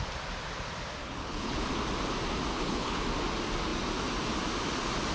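Waterfall rushing, a steady even roar of falling water that grows a little louder about one and a half seconds in.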